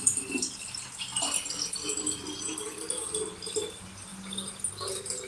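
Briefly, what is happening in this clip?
Lemon-infused vinegar trickling from a glass jug into a narrow-necked glass bottle, with a tone that rises steadily in pitch as the bottle fills.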